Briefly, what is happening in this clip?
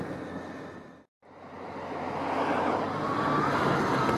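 Honda CB750's air-cooled inline-four engine running at steady cruising speed under heavy wind rush on the microphone.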